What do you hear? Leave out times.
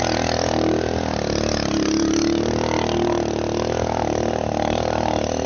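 Motorcycle engine running hard as it climbs a steep dirt trail, its revs rising and falling with the terrain.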